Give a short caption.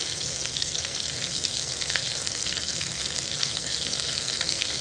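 Steady sizzling with fine crackles from hot fat and butter in frying pans: green beans in butter and olive oil, and duck breasts searing in a stainless skillet.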